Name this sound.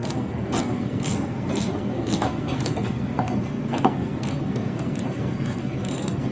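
machine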